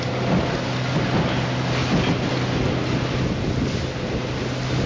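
Small motorboat running at speed: a steady low engine drone under wind buffeting the microphone and the rush of water and spray off the hull and wake.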